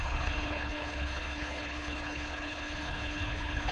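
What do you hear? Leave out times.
Electric motor of an automatic swing-gate opener running as its arm pushes the gate closed.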